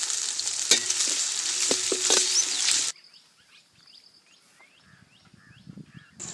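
Ginger-garlic paste sizzling in hot oil with chopped onions and green chillies in a pan, with a few sharp clicks. The sizzle cuts off about two and a half seconds in, leaving faint repeated chirps and a soft low rustling.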